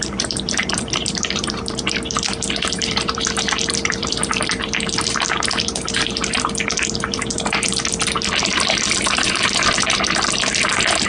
Stirring and simmering sauce on the stove. Tascam dr100 mkiii.
boiling, bubbling, cooking, hot, kitchen, sauce, simmering, stirring, stove, wet